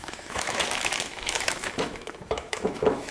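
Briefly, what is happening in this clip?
Plastic piping bag crinkling and rustling irregularly as choux pastry batter is scooped into it with a spatula; faint.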